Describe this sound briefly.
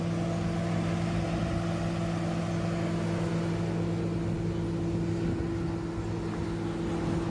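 Diesel engine of a Caterpillar D7 bulldozer running steadily.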